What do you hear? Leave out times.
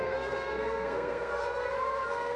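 Several race motorcycles at high revs, their engine notes overlapping and wavering up and down in pitch as they go through a corner.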